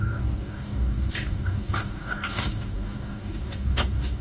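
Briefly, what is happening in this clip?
A handful of faint, scattered snips of small craft scissors cutting cardstock.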